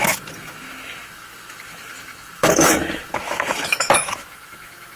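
Loose steel tools in a machinist's tool chest clinking and rattling against each other as they are handled: a short rattle at the start, a louder burst of clinks about two and a half seconds in, and a sharp single clink about a second later.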